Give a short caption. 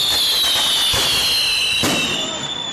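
Fireworks display: a dense run of bangs and crackle from shells bursting overhead, with three long high whistles that each slide down in pitch.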